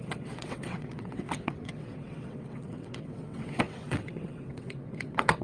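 Clear plastic blister packaging being handled and pressed, giving scattered clicks and crinkles, with the sharpest snaps in the last few seconds.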